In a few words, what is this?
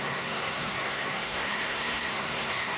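model train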